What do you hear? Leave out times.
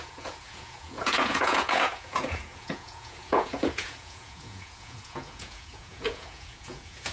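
Plastic food containers and lids being handled on a table, with clicks and clatter.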